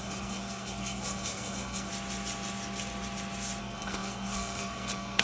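Hamburger meat beginning to sizzle faintly in a frying pan on an electric stove, a light irregular crackle over a steady low hum, with a single click near the end.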